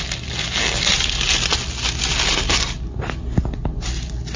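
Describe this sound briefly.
Tissue paper crinkling and rustling as hands unfold the wrapping, in irregular stretches with short pauses between them.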